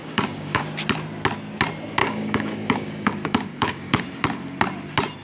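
Wilson basketball dribbled low and fast on a hard court, a steady run of sharp bounces about three a second.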